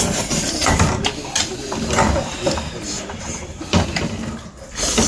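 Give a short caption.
Metal ladle and tongs knocking and scraping against a metal ramen pot and a bowl as noodles are served: scattered clicks and clinks.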